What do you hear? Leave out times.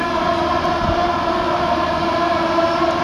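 Steel rolling bascule bridge mechanism screeching as the leaf moves.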